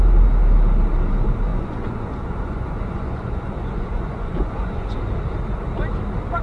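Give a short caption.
Steady road and engine noise heard inside a moving car: a low rumble with a broad hiss.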